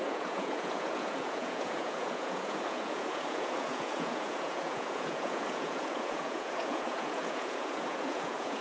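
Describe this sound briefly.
Shallow river water running steadily over a cobble bed, heard close, as a constant even rushing.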